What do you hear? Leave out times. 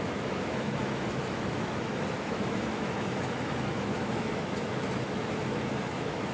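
Kaplan turbine test rig running: a steady, loud noise of the centrifugal pump and water rushing through the turbine, with a faint hum underneath.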